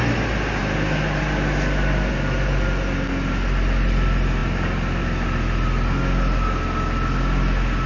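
Jaguar XJ40 XJ6's straight-six engine running steadily at idle while the car creeps slowly backward and forward, heard in the echo of an underground car park.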